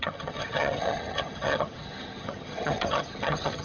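Irregular short metallic clicks and knocks of hand tools working on a front-wheel-drive car's CV drive axle and front suspension.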